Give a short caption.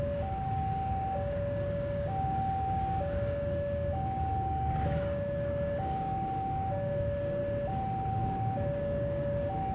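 Railway level-crossing warning alarm sounding a steady two-tone high-low signal.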